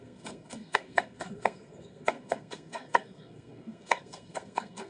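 Kitchen knife finely chopping a green bell pepper on a cutting board: quick, even taps, about four a second, in short runs with brief pauses.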